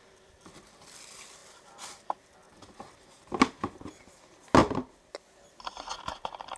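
Sneakers being handled and set down on a cardboard shoebox: a few soft knocks and rustles, the loudest a little before five seconds in, then a quick run of light taps near the end.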